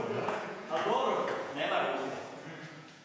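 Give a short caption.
People talking in a large hall, with sharp short clicks or pings heard again and again among the voices.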